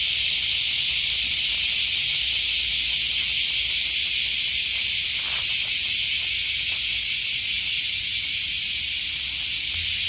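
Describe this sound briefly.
A chorus of cicadas making an unbroken, loud, high-pitched sizzling hiss.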